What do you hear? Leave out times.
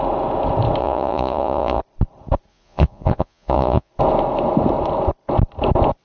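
Muffled sea-water noise picked up by a camera held underwater, a dense steady hum that cuts out abruptly several times, with sharp knocks and clicks as the camera is moved about.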